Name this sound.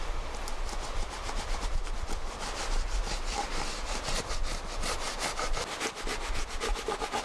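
hand saw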